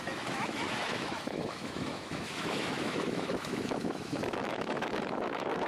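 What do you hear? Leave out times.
Wind buffeting the microphone, over small waves washing onto a sandy shore.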